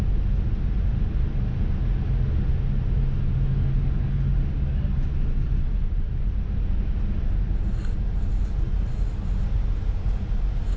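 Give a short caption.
Steady low rumble of a city bus's engine and road noise heard from inside the cabin.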